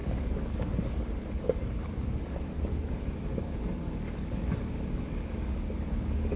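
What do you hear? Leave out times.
2016 Jeep Wrangler Unlimited Rubicon's 3.6-litre V6 running steadily as it crawls along a dirt trail, heard from inside the cabin.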